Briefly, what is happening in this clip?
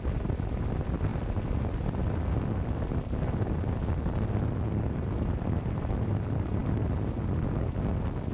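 Quadcopter drone's rotors whining steadily with several held tones.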